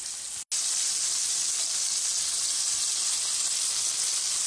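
Delmonico steak sizzling in a cast iron skillet, a steady frying hiss. It cuts out for an instant just under a second in, then comes back slightly louder.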